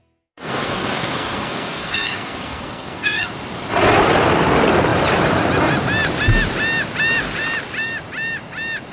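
Ocean surf washing in, with a wave breaking loudly about three and a half seconds in, and seagulls calling over it: a few calls early on, then a long run of repeated calls, about three a second, in the last few seconds.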